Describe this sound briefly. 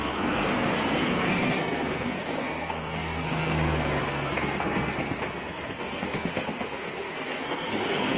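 A WAP7 electric locomotive and its express coaches passing close by at speed.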